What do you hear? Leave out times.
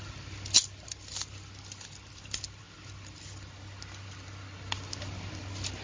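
Dry twigs crackling in a small, freshly lit stick fire.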